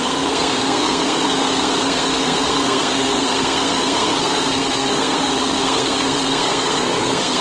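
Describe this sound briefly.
Harsh noise wall: a loud, dense, unchanging mass of distorted noise at every pitch, with a steady low drone and a bright hiss riding on top.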